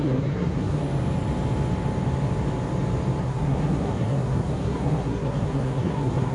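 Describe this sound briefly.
Powder-coating booth in steady operation while the electrostatic spray gun puts powder onto a steel bumper: a continuous low drone with a hiss of rushing air, unchanging throughout.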